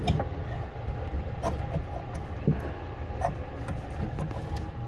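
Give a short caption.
Plastic faucet mounting nut being turned by hand under a sink: light rubbing and scraping with a dozen or so scattered small clicks, over a low steady hum.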